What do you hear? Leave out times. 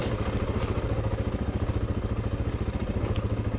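Off-road vehicle engine running steadily at low revs on a rough downhill trail, with occasional knocks and rattles from the machine over the ground.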